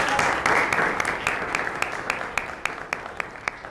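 Audience applauding. Dense clapping at first thins out after about a second and a half into a few steady claps, about four a second.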